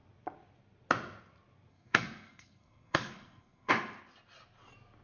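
Meat cleaver chopping raw chicken on a round wooden chopping board: two light knocks, then four heavy chops about a second apart.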